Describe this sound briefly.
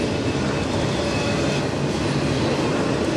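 Double-stack intermodal freight train's well cars rolling past, a steady rumble of steel wheels on rail with clickety-clack over the rail joints.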